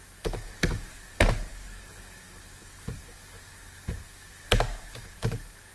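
Computer keyboard keys pressed one at a time while a word is typed: about seven separate clacks, unevenly spaced, a few of them louder than the rest.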